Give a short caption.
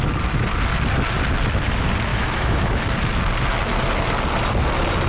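Wind rumble on the microphone and wet-road noise from riding in an open auto-rickshaw under a tarp canopy.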